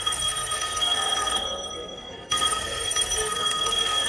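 Telephone ringing in two long rings: the first stops about two seconds in, and the second starts after a short pause.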